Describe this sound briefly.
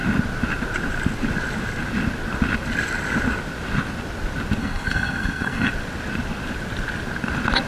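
Stand-up paddle strokes dipping and pulling through calm water beside an inflatable paddle board.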